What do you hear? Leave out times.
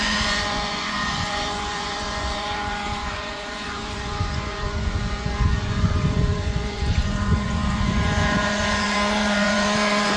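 Garden leaf blower running at a steady high speed, a constant whining tone over a rush of air.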